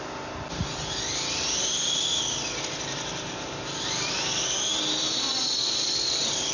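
Small 3D-printed electric RC helicopter's brushless main and tail motors and rotors whining as it lifts off and flies. The whine rises and falls in pitch twice, with a light click about a second in.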